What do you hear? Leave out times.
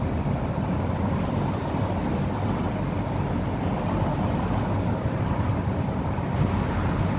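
Distant road traffic: a steady wash of noise.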